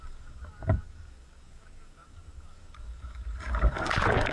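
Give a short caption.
Kayak roll.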